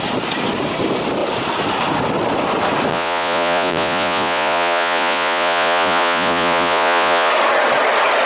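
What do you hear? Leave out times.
Steel wheels of a miniature ride-on railway train rolling along the track, with a steady run of clicks over the rail joints.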